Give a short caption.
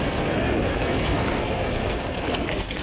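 Mountain bike rolling fast down rough dirt-and-rock singletrack, heard from a camera mounted on the bike: a continuous rumble and rattle of tyres and frame over the ground.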